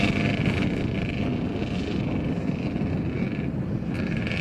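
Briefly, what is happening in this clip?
A dirt bike's engine running as it is ridden around a dirt track, its pitch rising and falling with the throttle.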